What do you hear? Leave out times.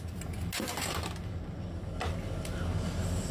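Ring-pull metal lid being peeled off a clear can: a handful of sharp metallic clicks and cracks.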